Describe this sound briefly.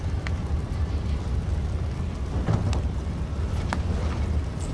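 Outdoor background noise: a steady low rumble under a faint hiss, with a few faint ticks.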